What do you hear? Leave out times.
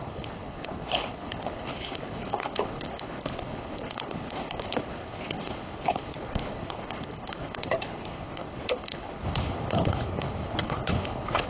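Newly lit campfire of split kindling crackling and popping in sharp irregular snaps as it catches.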